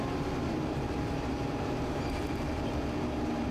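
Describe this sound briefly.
Interior of a Scania K280UB city bus under way: the rear-mounted diesel engine and drivetrain hum steadily with tyre and road noise.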